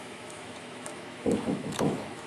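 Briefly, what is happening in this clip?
Hand tool turning the valve cover screws into a small 79.7 cc generator engine.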